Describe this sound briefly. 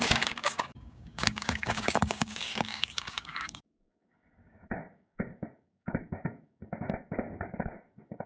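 A car tyre rolling slowly over small objects and crushing them: loud bursts of dense crackling and crunching alternate with runs of separate sharp pops and snaps. Several short clips are spliced together, with abrupt cuts and brief silences between them.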